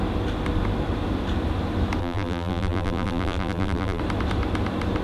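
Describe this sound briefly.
Steady low background hum, with a string of light, quick clicks as the RM200QC's navigation button is pressed over and over to step through its menus.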